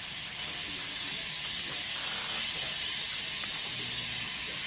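Dental suction tip held in a patient's mouth, hissing steadily, with a small click about three and a half seconds in.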